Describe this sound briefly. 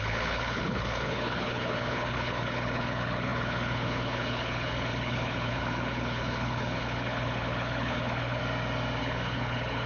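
Powertrac tractor's diesel engine running under heavy load as it hauls a brick-laden trolley up a dirt slope.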